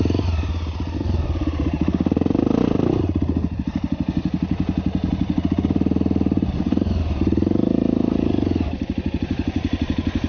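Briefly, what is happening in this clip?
Honda CRF250F's single-cylinder four-stroke engine running at low revs under load, with the revs rising briefly a few times as the throttle is opened.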